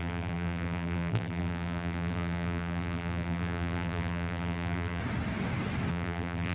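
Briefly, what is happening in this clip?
Steady low hum of a motor vehicle engine running, over a haze of traffic noise.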